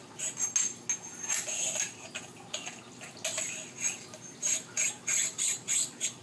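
A crown cap being screwed by hand onto a metal barrel shroud tube: a run of small metal clicks, clinks and thread scraping, with the sharpest clink about half a second in.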